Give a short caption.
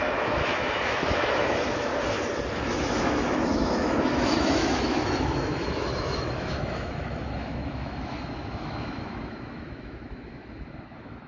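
Twin-engine jet airliner on final approach passing low overhead.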